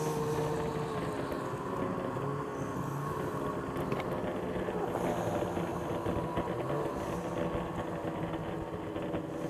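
Ski-Doo snowmobile engine running steadily at low speed while the sled moves along at an easy pace.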